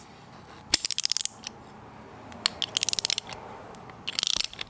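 Ratchet wrench clicking in four quick runs of rapid clicks as it is swung back and forth to tighten a brass threaded fitting.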